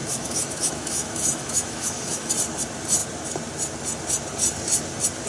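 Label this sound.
knife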